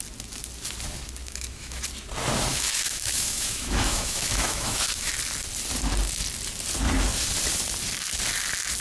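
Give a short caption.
Hands scooping, squeezing and rubbing through a heap of dry, crispy grated soap shavings: a continuous crunchy rustle with irregular louder crunches as handfuls are squeezed.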